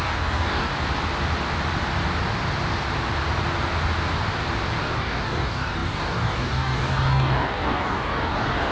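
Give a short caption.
A low, steady rumble.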